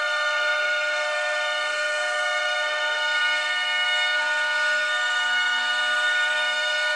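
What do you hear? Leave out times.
Federal Signal 3T22B single-phase three-tone storm siren winding up.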